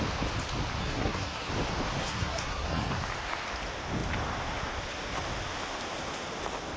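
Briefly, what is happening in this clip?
Wind gusting on the microphone, rumbling in uneven surges, over the steady rush of a mountain stream.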